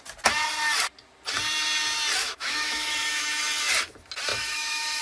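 Electric screwdriver driving screws: four short runs of a whining motor, each about a second long, spinning up and winding down.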